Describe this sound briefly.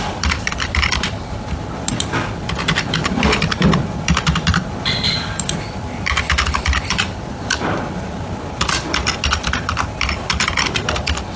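Typing on a computer keyboard: runs of quick keystrokes in bursts with short pauses between them.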